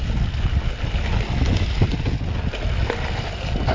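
Mountain bike riding over a rough dirt trail: wind buffeting the microphone as a steady low rumble, with the bike clattering and knocking over the bumpy ground.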